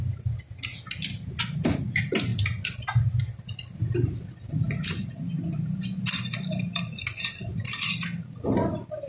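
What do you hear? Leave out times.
Irregular metallic clicks and clinks of small parts of a Daisy Power Line 1200 air pistol and a screwdriver being handled during disassembly, over a low handling rumble.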